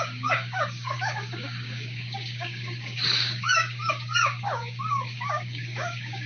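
Two-week-old German Shepherd puppies whimpering and squeaking: many short, high cries that rise and fall, coming in two bouts, with a steady low hum underneath.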